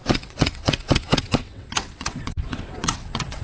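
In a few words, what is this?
airsoft gun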